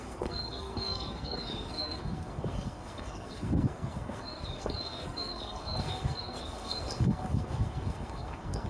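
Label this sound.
bird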